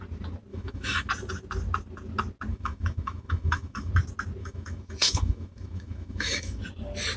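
A woman laughing hard in quick, breathless pulses, about five a second, which trail off into breathy gasps near the end. A single sharp, loud click comes about five seconds in.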